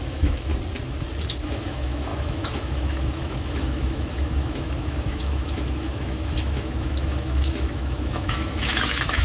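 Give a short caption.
Tempura deep-frying in hot oil.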